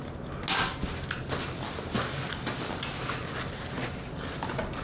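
A sharp snap or crack less than a second in, then a crumpled paper napkin rustling and crinkling as messy hands are wiped, with scattered small clicks.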